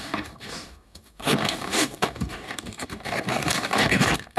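Hands rummaging among small items and packets in a drawer organizer: rustling and crinkling with a few light knocks, picking up about one and a half seconds in.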